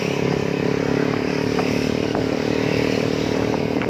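Motorcycle engines running at a steady cruising speed in a group ride, one engine close by, with a steady even note and a few faint clicks.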